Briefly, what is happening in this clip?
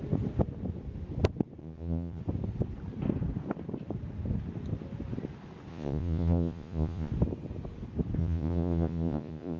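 Strong wind buffeting the camera microphone.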